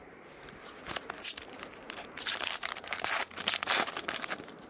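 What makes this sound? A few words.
foil wrapper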